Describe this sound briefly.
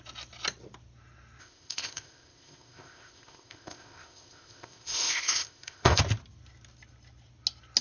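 Irregular metal clinks, taps and knocks as tools and parts are handled against a brake-lathe disk feed gearbox during assembly, with hex-key work on its housing bolts and a few short scrapes.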